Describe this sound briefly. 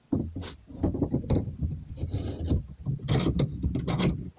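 Handling noise of a steel plate and a board on a wooden plank workbench: a few light clicks.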